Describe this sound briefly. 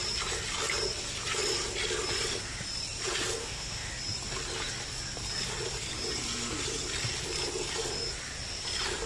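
Jets of milk squirting into a steel pail as a cow is milked by hand, in a steady rhythm of short squirts.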